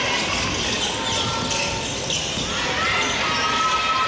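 Steady din of voices calling and cheering in a large, echoing gymnasium during a basketball game, with more drawn-out calls from about three seconds in.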